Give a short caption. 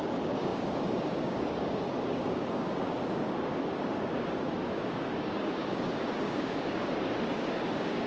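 Sea surf washing onto the beach, a steady noise with wind buffeting the microphone.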